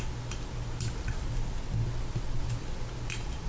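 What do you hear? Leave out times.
A handful of light, scattered clicks from a screwdriver turning the small screws that secure the bearings in a Penn Spinfisher VI 7500 spinning reel, snugging them down.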